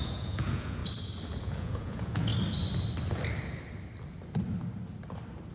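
Basketball game on a gym court: the ball thumping on the hardwood at irregular intervals and sneakers giving short high squeaks on the floor.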